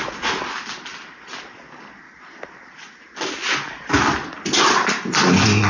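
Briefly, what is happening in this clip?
Footsteps crunching and scuffing over plaster rubble and debris on a concrete floor, irregular.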